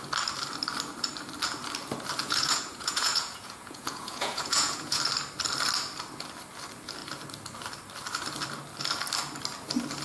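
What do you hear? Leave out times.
Plastic gear cube being twisted by hand: its layers and meshing plastic gears click and rattle in quick, irregular runs of small clicks.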